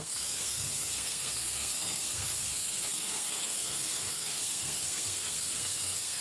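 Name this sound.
hiss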